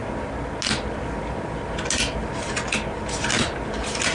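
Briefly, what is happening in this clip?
Baseball cards being flipped through by hand, the stiff cardstock making irregular light clicks and slides as each card is pushed off the stack.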